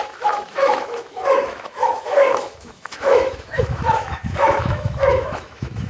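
A dog barking over and over, about two short barks a second.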